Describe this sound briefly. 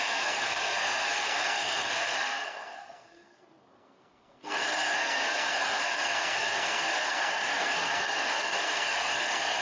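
Slopehill 1800W travel hair dryer with an AC motor switched on and blowing steadily, with a high whine over the rush of air.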